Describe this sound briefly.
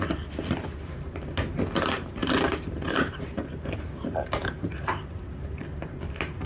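A dachshund chewing a lamb spine bone: irregular sharp cracks and crunches as its teeth break into the bone.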